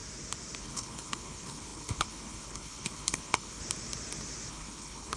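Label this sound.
campfire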